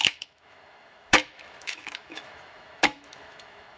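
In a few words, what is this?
axe chopping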